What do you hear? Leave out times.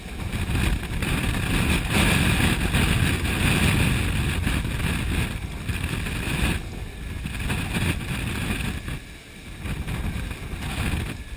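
Strong wind of 35 to 45 knots buffeting the microphone and blowing through the rigging, with sea water rushing and splashing along the hull of a Sun Odyssey 349 sailing yacht in rough seas. The noise rises and falls with the gusts and waves.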